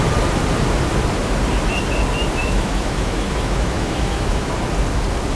Houliao, Fangyuan Township - Under the tree
The sound of the wind, Foot with the sound of leaves, Dogs barking, Birdsong, Distant factory noise, Little Village, Zoom H6
6 January 2014, ~16:00